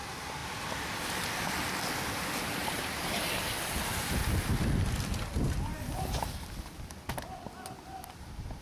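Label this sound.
car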